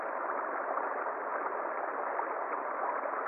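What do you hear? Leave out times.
A small forest brook trickling over stones, giving a steady, even rush of water.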